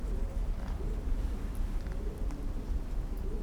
Poznan, Jezyce district, Kochanowskiego - backyard
enclosed backyard of a few old apartment buildings. wooden wind chime. someone moving dishes in one of the apartments. pigeons flying around. a bit of traffic comes over the top of the buildings. (roland r-07)